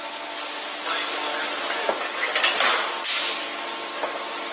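Metal clicks, clinks and a couple of short scrapes from aluminium wing parts being handled and worked with hand tools, clustered in the middle, over a steady workshop hum.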